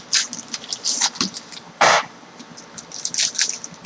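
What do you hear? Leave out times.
Trading card pack being opened by hand: the foil wrapper crinkles and tears in short, irregular crackles and clicks, with a few sharper snaps.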